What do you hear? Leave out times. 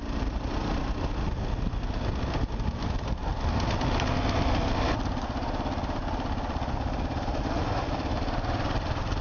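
Kawasaki KLR650's single-cylinder four-stroke engine running steadily under way, with heavy wind rumble on the helmet-mounted microphone.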